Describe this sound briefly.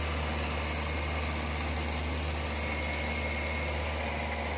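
Engine of a small farm vehicle carrying rice sacks, heard from on board.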